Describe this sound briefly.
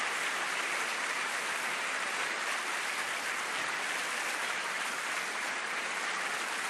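A theatre audience applauding steadily and loudly.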